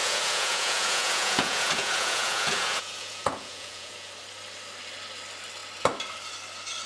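Hot chicken stock poured into a pan of arborio rice in hot olive oil, sizzling loudly as it hits the pan, then dropping to a softer sizzle about two and a half seconds in. A few sharp clicks sound over it.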